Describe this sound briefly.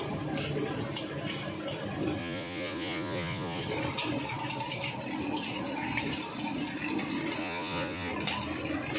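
Fried rice sizzling in a hot steel wok while a metal spatula scrapes and clinks against the pan in quick, irregular strokes.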